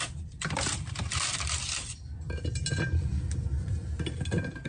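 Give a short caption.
Cookies being lifted by hand off a paper-lined baking tray and set down on a ceramic plate.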